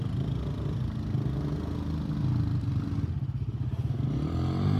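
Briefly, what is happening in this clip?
Quad ATV engines running and revving as the quads ride past, the pitch rising and falling with the throttle.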